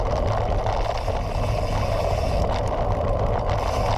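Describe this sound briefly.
Mountain bike rolling along a dirt trail, heard from a handlebar-mounted camera: a steady loud rush of tyre and wind noise over a low rumble, with scattered knocks from bumps in the trail.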